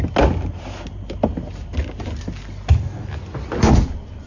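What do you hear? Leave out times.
Clicks and knocks of a plastic yoghurt tub being handled and set into a fridge door shelf.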